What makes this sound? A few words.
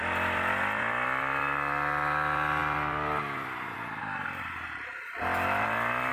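brush cutter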